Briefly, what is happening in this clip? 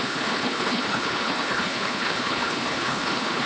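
Tecnam P92 ultralight's piston engine and propeller running steadily in cruise, heard from inside the cockpit as a constant drone.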